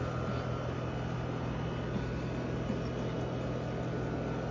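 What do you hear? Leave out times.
Steady low hum of outdoor electric machinery, an unchanging drone with no rise or fall.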